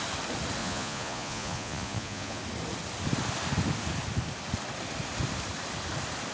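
Wind buffeting the microphone in uneven gusts over a steady wash of choppy sea water.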